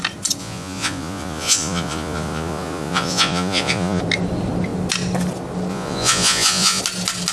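A light hammer tapping a steel pin punch to drive out a trigger-group retaining pin of a Merkel RX Helix action. Scattered sharp metallic taps, then a quick run of about six taps a second near the end.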